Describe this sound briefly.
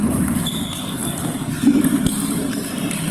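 Table tennis balls clicking off rackets and tables in quick, irregular succession, from several tables in play at once, over a steady low hum.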